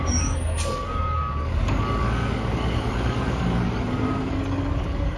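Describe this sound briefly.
Heil automated side-loader recycling truck's diesel engine running while its hydraulic arm grabs a recycling cart and tips it, with a run of loud bangs and clatter as the cart is shaken out into the hopper.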